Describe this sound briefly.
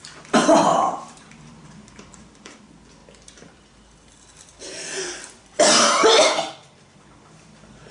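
People coughing and clearing their throats from the burn of raw hot chili peppers: a few harsh coughs.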